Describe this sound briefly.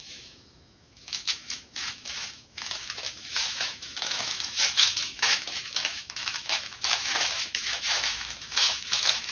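Small clear plastic bags of diamond painting drills crinkling and rustling as they are handled and sorted.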